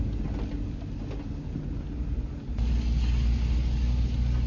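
Car cabin road noise while driving in rain: a steady low rumble from the engine and tyres, growing louder about three seconds in. Raindrops tick on the windscreen.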